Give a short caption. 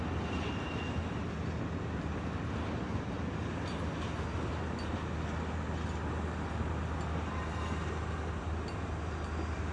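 Freight train of covered and container wagons rolling past on the rails: a steady rumble of wheels with two short, high wheel squeals.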